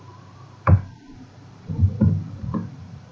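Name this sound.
keyboard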